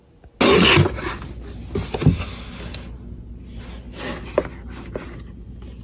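Tangerines being handled in a cardboard box: a loud rustle about half a second in, then softer rustling and a few light knocks as the fruit is moved and picked up.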